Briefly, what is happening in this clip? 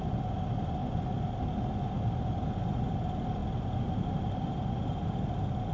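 Helicopter engine and rotor noise.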